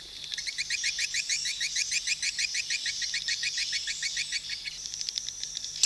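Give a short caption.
Swiftlet calling sound (suara panggil walet): a dense, continuous chorus of rapid high twittering chirps from many swiftlets, the kind of recording played to lure swiftlets into a swiftlet house to nest.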